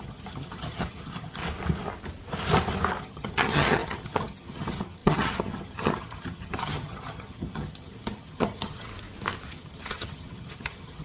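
Hands squeezing and crumbling pressed pink gym chalk: irregular crunches and crumbles, busiest in the first half and sparser toward the end.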